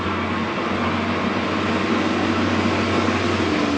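Steady low hum under an even hiss of background noise, with no distinct knocks or clicks.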